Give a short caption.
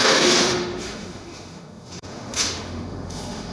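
Corded electric drill boring into the ceiling for the fixing screws of a light-bulb holder.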